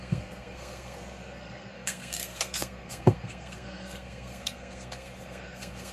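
Clicks and light knocks of an eyeshadow palette being handled on a tabletop, with a sharper knock about three seconds in, over a low steady hum.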